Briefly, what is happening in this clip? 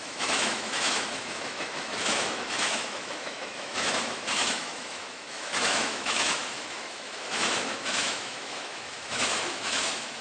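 Freight cars rolling past, their wheels clicking over a rail joint in a steady clickety-clack.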